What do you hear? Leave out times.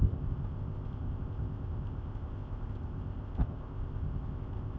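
Road noise of a car driving on a wet highway, heard from inside: a steady low rumble of tyres and engine, with a few sharp ticks scattered through.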